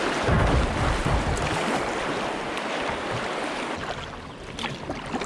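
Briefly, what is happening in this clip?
River water rushing and splashing around a kayak's bow as it runs through a choppy riffle.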